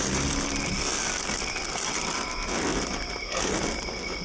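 Thin black plastic bin bag crinkling and rustling in irregular handfuls as hands rummage through the clothes packed inside it. The crinkle is loudest at the start and comes in several short bursts after that.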